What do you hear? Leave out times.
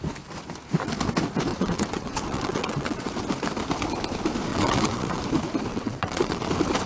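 A mixed flock of chickens, turkeys and Muscovy ducks calling and clucking as they crowd out of their night coop, with the fluttering of wings as birds flap down from the doorway.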